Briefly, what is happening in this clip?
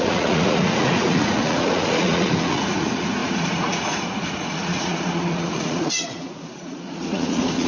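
Historic class M 262.0 (830) diesel railcar with its trailer car passing close by, the diesel engine running and the wheels clattering over the rails, loud and steady.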